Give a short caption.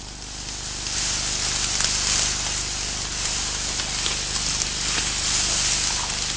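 Tall grass swishing and rustling against legs and clothing as people push through it on foot.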